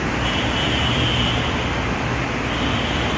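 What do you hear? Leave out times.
Steady hum of city road traffic, with a faint high whine that comes and goes.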